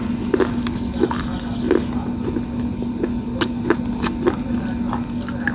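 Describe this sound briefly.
A person biting and chewing chunks of white slate stone, an edible chalky clay, with irregular crisp crunches and clicks.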